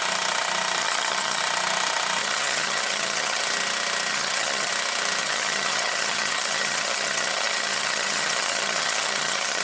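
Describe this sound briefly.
A plastic-film heat perforation machine running steadily. It makes a continuous mechanical hum with a fast, even pulsing as its pin head perforates the film without stopping.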